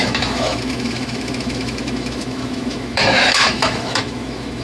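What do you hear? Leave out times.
Metal basting ladle clinking against the roasting pan while basting a roast turkey.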